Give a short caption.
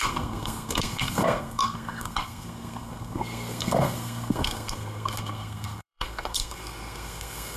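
Ratcheting torque wrench clicking in short runs as small engine-cover bolts are snugged down a little at a time, not yet to full torque.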